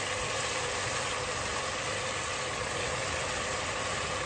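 Oil sizzling in a pan as blended pepper mix fries with sliced onions, a steady hiss with a faint hum under it. It cuts off suddenly near the end.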